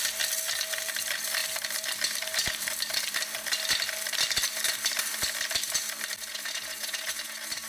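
Atomberg mixer grinder running, grinding hard roasted turmeric lumps into powder in its steel jar: a loud, continuous rattle of the dry pieces clattering against the jar and blades, over a steady motor hum.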